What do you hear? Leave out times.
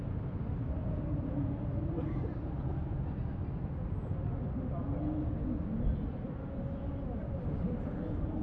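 People talking nearby over a steady low background noise, the chatter continuing throughout.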